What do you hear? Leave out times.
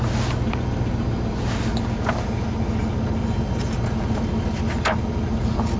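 Warmed-up Dodge 318 V8 of a 1979 Dodge pickup idling smoothly and steadily ("purring like a kitten"), heard from inside the cab.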